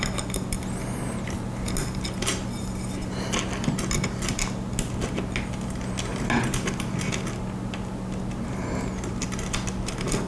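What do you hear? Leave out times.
Aluminium extrusion and small metal brackets clicking and clinking as they are handled and lined up on a work mat. The clicks are irregular.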